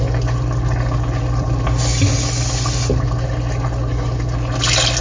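A kitchen tap runs for about a second, then gives a shorter, weaker spurt near the end. A steady low hum runs underneath.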